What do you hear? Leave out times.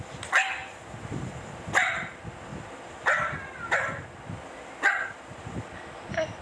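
Dachshunds barking.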